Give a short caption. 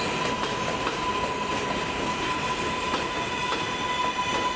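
R142A subway train moving along an elevated platform, its wheels rumbling and clattering on the rails with a loud, steady din.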